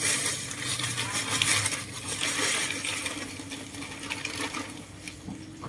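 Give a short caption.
Rustling and scraping of plastic bags of potting soil and loose soil being handled, with a few short clicks.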